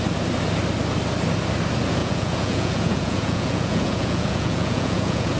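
Fast mountain river rapids rushing steadily over rocks, with a low drone of truck engines underneath.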